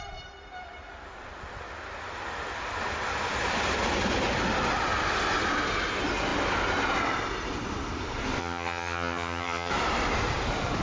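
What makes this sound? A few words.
freight train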